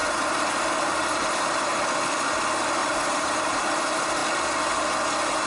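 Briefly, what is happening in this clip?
Vertical bandsaw running steadily, its motor and the freshly welded blade giving a loud, even hum and hiss.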